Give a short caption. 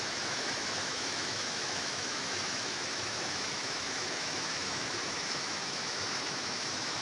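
Small waterfall and cascades of a forest stream pouring over boulders: a steady rush and splash of water with no breaks.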